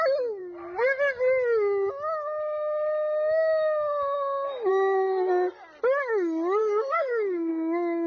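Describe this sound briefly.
Wolf howling: a series of long, wavering howls that slide up and down in pitch, with short breaks between them.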